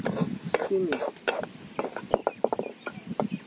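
A spatula scraping and tapping irregularly against a kadai as eggs are stirred while frying in oil.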